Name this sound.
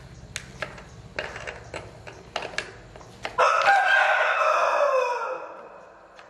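rooster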